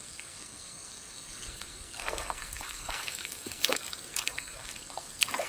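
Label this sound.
water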